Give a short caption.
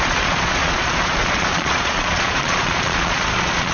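Steady rain, with many drops pattering on a corrugated plastic roof overhead.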